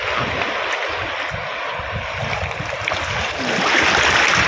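Shallow seawater sloshing and lapping among rocks around a person wading and groping in the water by hand, over an uneven low rumble. The water noise grows louder near the end.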